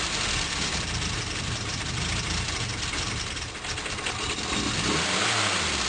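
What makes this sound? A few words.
car engine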